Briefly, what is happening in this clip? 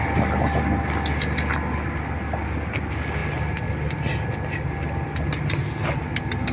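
Steady low hum of an idling engine, with scattered short clicks over it.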